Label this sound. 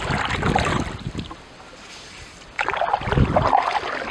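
water splashing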